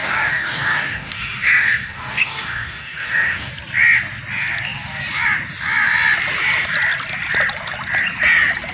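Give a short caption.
Birds calling over and over in runs of short calls, over a steady trickle of water running along a shallow grassy channel.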